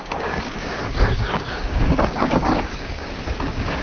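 Mountain bike riding down a rough trail: steady tyre and rolling noise, broken by many quick knocks and rattles as the bike goes over bumps.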